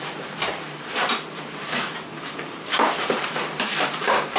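Cardboard shipping box being pulled open and handled on a table: rustling and scraping of the cardboard flaps, with several sharper knocks and scrapes near the end.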